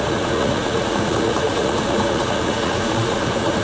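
Hot air rework station's blower running steadily, a constant fan hum.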